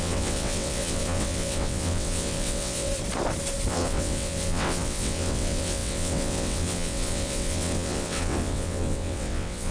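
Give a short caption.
Electric suburban commuter train running at speed, heard at an open window.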